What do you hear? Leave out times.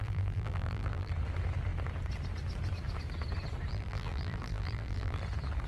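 Rain falling on open lake water: a steady patter of drops over a low rumble.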